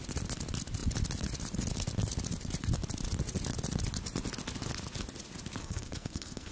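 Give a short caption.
ASMR hand sounds close to the microphone: palms and fingers rubbing and fluttering, making a dense, irregular stream of crackly rustles and small clicks.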